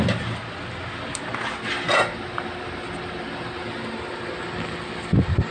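Small clicks, scrapes and knocks from a car seat belt retractor's plastic cover and spring mechanism being handled and fitted by hand, with a few stronger low knocks near the end.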